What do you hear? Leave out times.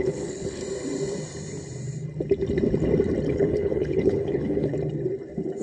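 A diver breathing underwater through a regulator: a low rush of exhaled bubbles.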